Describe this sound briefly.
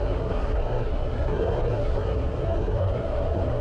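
BART Legacy Fleet train car heard from inside the cabin while running.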